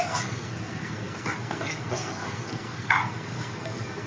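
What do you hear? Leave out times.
Wooden spoon stirring chopped pecans toasting in butter in a small saucepan, with scattered light knocks and scrapes against the pan.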